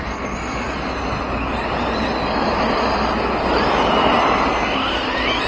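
RC trucks racing on a dirt track: their motors whine high, rising and falling in pitch several times as they speed up and slow down, over a steady rushing noise. The sound swells about three and a half to four and a half seconds in.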